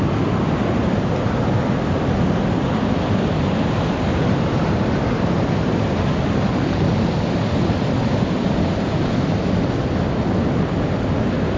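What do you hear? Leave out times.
A mountain stream in spate after heavy rain, its muddy floodwater rushing and churning over boulders in a loud, steady, unbroken rush.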